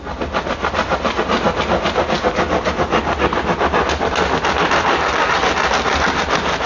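A long knife sawing back and forth through a crusty loaf of bread on a wooden board, in quick rasping strokes of about five a second, with a louder crunch near the end.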